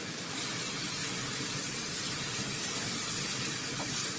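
Stir-frying in a wok: a steady sizzle and hiss from shrimp, corn and snap peas in hot oil as a spatula turns them, over a steady low hum.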